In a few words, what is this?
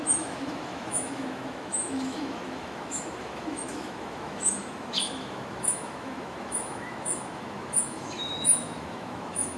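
bird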